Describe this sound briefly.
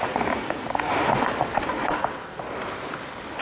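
Scattered metallic clicks and knocks of hand tools and engine parts being handled as a front cover is fitted to a bare engine block.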